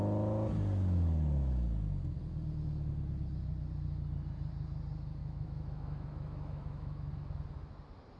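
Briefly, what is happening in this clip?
2003 Subaru Impreza WRX STi's turbocharged EJ20 flat-four, heard at its exhaust, idling steadily.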